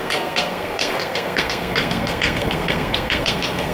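Footsteps crunching dry leaves and grit on an old wooden cabin floor: light, irregular clicks and crackles, about four or five a second, stopping just before the end.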